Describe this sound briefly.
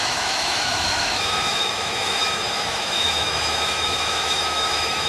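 F-35B jet engine with a steady high turbine whine, its pitch shifting a couple of times.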